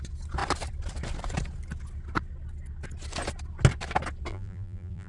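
Hands handling small plastic and metal RC car parts and tools: scattered clicks, rattles and light knocks, with one sharper knock about four seconds in, over a steady low hum.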